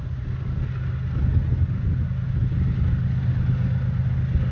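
TE33AC diesel-electric locomotive approaching, its engine a steady low drone that grows louder.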